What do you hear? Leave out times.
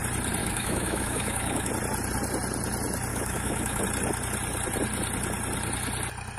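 Swaraj 744 FE tractor's three-cylinder diesel engine running steadily as it pulls a sugarcane planter.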